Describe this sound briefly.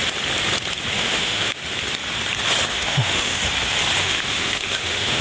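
Steady rain falling on the leaf litter and foliage, a continuous even hiss.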